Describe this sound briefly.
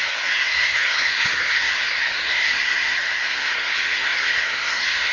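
A large colony of gulls calling at once: a steady din of many overlapping harsh calls.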